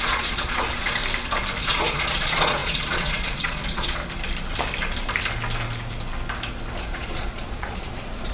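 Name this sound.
frying oil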